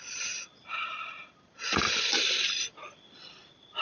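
Noisy mouth sounds of a man eating rice and chicken curry by hand: four bursts of slurping and sucking. The loudest, about one and a half seconds in, carries two sharp clicks.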